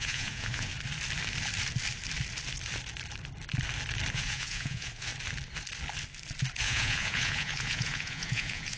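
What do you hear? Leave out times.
Wind buffeting the microphone of a head-mounted action camera, a rough crackling rush with frequent brief dropouts, over skis sliding and scraping through wind-blown snow.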